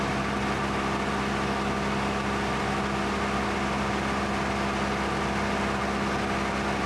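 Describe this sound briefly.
Light aircraft engine droning steadily at a constant pitch, with a low even hum and no changes in speed.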